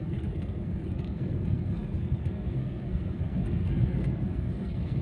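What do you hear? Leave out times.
Steady low rumble of engine and tyres inside the cabin of a moving Daihatsu Ayla, a small car with a 1.2-litre DOHC inline-four and four-speed automatic.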